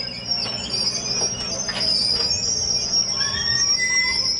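Amphibious mini excavator crawling down a bank on its steel pontoon tracks: a steady high-pitched metal squeal over the running engine, with a few knocks from the tracks and bucket. A second, lower squeal joins after about three seconds.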